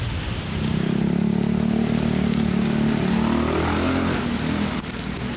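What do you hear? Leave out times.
Street traffic on rain-soaked roads: tyres hiss on the wet tarmac.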